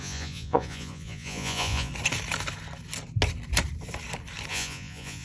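Paper banknotes and a clear plastic binder pouch rustling and crinkling softly as bills are handled and slid into the pouch, with a few sharp clicks.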